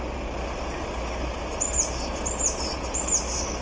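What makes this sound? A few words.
bird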